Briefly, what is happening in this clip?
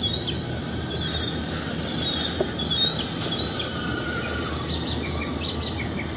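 Small birds singing in street trees: runs of quick, high chirps and rapid trills, repeated through the clip. Over a steady street hum.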